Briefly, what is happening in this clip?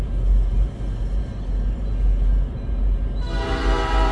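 A low steady rumble.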